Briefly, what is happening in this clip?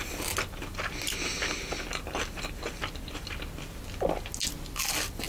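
Breaded chicken strip being bitten and chewed: faint crunching with scattered crisp clicks.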